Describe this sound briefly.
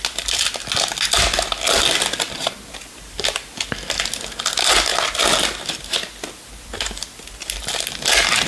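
Trading-card pack wrappers from 2020 Panini Prizm Draft football being torn open and crinkled by hand, one pack after another.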